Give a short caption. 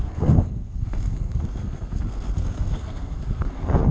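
Mountain bike riding fast down a dry dirt and gravel trail: tyres rolling and crunching over loose stones, the bike rattling and knocking over bumps, with wind buffeting the microphone.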